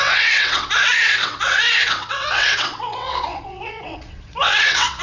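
Newborn baby crying in a run of short, loud wails, each under a second, easing off about two and a half seconds in and then starting up loudly again.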